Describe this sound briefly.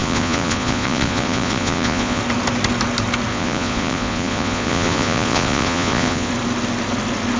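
Steady machine hum in a kitchen, with utensils clicking and clattering against a cooking pan.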